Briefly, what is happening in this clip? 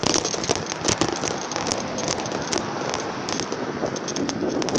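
Phone propped loosely on a bicycle handlebar rattling and knocking against the bars as the bike rolls.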